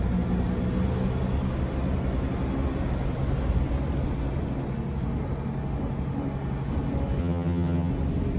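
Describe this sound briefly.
Volvo B9M city bus heard from inside the passenger saloon.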